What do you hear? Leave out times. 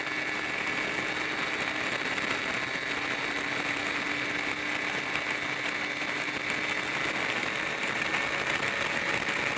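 Scooter engine running steadily at cruising speed.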